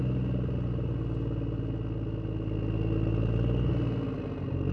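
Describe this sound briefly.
Huina 1583 RC wheel loader working: its motor sound rises and falls in pitch several times, over a thin high whine.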